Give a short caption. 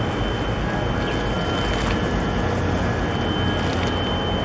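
Steady wind rumble on the microphone over an even harbour hiss, with a few faint thin whistle-like tones now and then.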